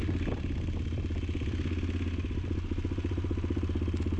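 Motorcycle engine running steadily with an even, rapid firing pulse.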